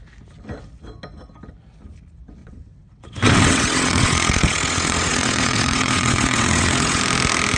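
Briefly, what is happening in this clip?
Cordless impact wrench hammering continuously, driving a puller's forcing screw to press a tight, pressed-on pulley off a Ford CIII power steering pump shaft.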